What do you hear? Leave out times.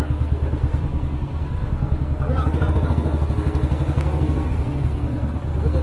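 Royal Enfield Bullet Standard 350's single-cylinder engine running at low revs, a steady rapid beat, as the bike rolls slowly and sits idling.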